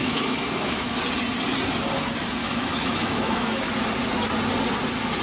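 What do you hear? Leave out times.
Screw-type oil expeller running while pressing seed, with a steady hum and scattered crackling ticks.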